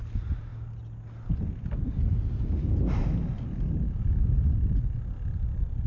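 Wind buffeting a GoPro's microphone while riding a bicycle: a loud, dense low rumble, with a brief rush of noise about three seconds in.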